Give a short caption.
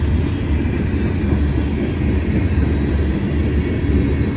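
Freight train rolling past, its cars rumbling steadily along the rails.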